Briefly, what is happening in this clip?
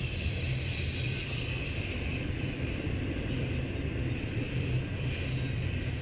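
Double-stack intermodal freight train's container-laden well cars rolling past, a steady low rumble of steel wheels on rail.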